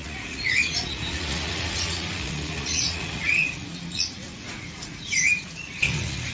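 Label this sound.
songbird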